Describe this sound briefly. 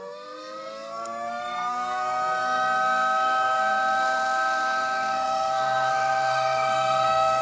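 Mini 3D-printed Thunderbolt 1003 model siren winding up as its chopper spins up against the stator, with no horn fitted.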